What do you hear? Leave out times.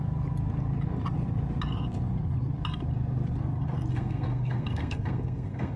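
Forks and spoons clinking and scraping on ceramic plates as two people eat, in scattered sharp clicks, over a steady low hum.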